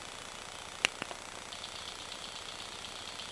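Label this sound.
MP3 player button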